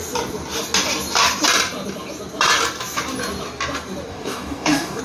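Stainless steel stockpot and its lid clanking and clinking as they are handled: about seven sharp metallic knocks with short ringing, spread irregularly through the stretch.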